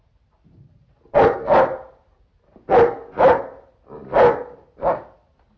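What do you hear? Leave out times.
A dog barking.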